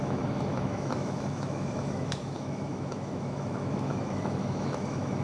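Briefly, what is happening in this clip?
Steady machine-like rushing noise.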